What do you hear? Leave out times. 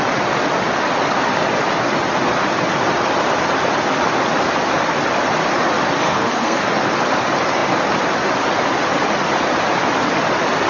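Shallow rocky stream flowing over stones, a steady rushing and babbling of water.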